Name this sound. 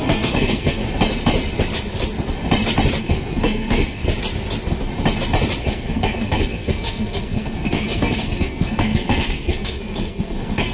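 train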